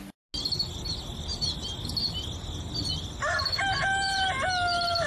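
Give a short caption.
Birds and crickets chirping.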